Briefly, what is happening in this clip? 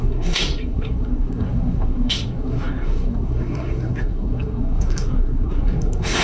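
Snow crab leg shells being cracked and snapped apart by hand, sharp irregular cracks and clicks, some in quick clusters, between quiet chewing of the crab meat.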